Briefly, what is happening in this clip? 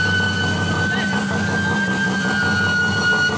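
Turbocharged Mazda RX-7 drag-car engine running loud on a chassis dyno.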